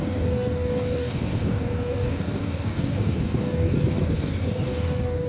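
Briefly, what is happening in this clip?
Heavy diesel machinery running steadily: a JCB excavator's engine as it crawls through mud, with a running generator set nearby. A constant whine sits over the engine drone and drops out briefly a few times.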